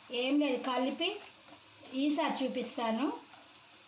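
A woman's voice speaking in two short phrases that the transcript did not catch. Between them there are faint cooking sounds from the pan of syrup-coated fried sweets.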